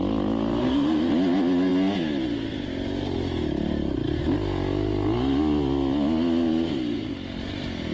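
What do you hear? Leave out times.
Husqvarna FC250 motocross bike's 250 cc single-cylinder four-stroke engine under hard riding, its pitch rising and falling again and again as the throttle is opened, shifted and rolled off.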